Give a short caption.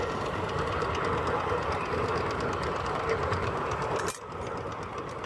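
A 5-inch gauge Bagnall-style live steam locomotive, heard close up from the footplate.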